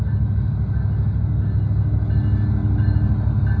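Union Pacific mixed freight train rolling through a grade crossing: a steady low rumble of the rail cars passing on the track, with a faint high tone that comes and goes.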